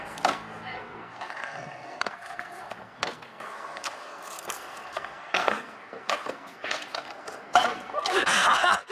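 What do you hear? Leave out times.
Stunt scooter wheels rolling on concrete, with repeated sharp clacks and knocks of decks and wheels landing on the ramps and coping.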